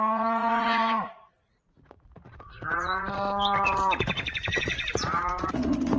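Cow mooing twice: two long moos with a gap of about a second and a half between them. After the second moo there is a busier stretch of clicks and higher tones.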